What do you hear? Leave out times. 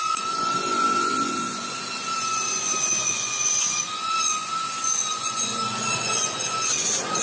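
Handheld electric die grinder with a carving burr running at high speed, a steady high whine that sags and wavers as the burr bites into the wood, over the rasp of wood being cut away.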